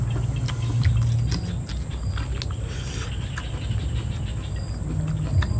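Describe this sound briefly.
Close-up chewing and lip-smacking of a person eating, heard as irregular wet clicks, over a steady high insect drone.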